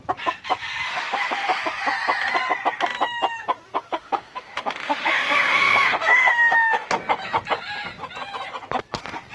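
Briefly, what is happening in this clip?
Several gamecock roosters crowing and clucking, calls from different birds overlapping.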